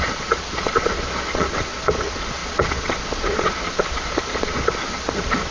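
Hooves of walking horses on a gravel track: an irregular run of soft steps a few times a second, with two sharper knocks about two and three seconds in.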